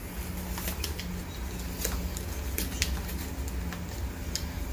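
Scattered faint clicks and light rustling over a steady low hum.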